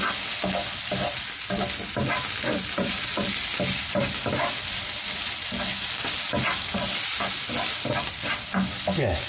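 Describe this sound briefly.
Sliced onions sizzling in oil in a non-stick frying pan as they soften, stirred and pushed around with a wooden spatula. A steady hiss runs throughout, with frequent short scrapes and taps of the spatula against the pan.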